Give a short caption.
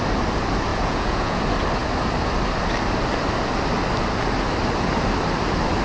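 Steady rushing of a waterfall and its stream, an even roar of falling water with no breaks.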